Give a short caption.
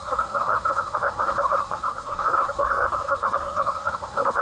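Chorus of many frogs calling at once: a dense, unbroken mass of rapid pulsing calls that keeps up throughout.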